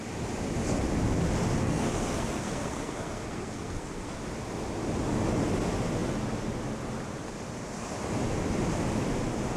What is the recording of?
Soundscapes > Nature
250815 150205 PH Strong waves at Masasa beach binaural
Strong waves at Masasa Beach (binaural, please use headset for 3D effects). I made this binaural recording during a windy and wavy day, on a beautiful sand beach called Masasa beach, located in the south of Tingloy island, in Batangas province, Philippines. Hopefully, I found a nice place sheltered from the wind, ideal to record theses strong and big waves ! Recorded in August 2025 with a Zoom H5studio and Ohrwurm 3D binaural microphones. Fade in/out and high pass filter at 60Hz -6dB/oct applied in Audacity. (If you want to use this sound as a mono audio file, you may have to delete one channel to avoid phase issues).
ambience, atmosphere, beach, big, binaural, coast, crashing, field-recording, island, ocean, Philippines, sand, sea, seaside, shore, soundscape, splash, splashing, strong, surf, surfing, tingloy, water, waves